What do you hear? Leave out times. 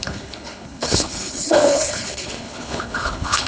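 Aerosol spray can hissing in short bursts.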